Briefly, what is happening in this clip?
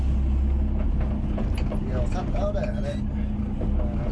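Doosan DX55 mini excavator's diesel engine running steadily under working load as the machine digs rubble and swings to load a dump truck.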